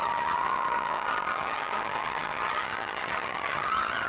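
Large arena crowd applauding, with high cheers and whoops rising and falling over the clapping.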